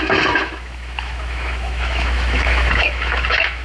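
Light handling noises at a table: a glass of milk being drunk down and set back, and a wooden box being set on the counter and unlatched, with a sharp click about three seconds in, over a steady low hum.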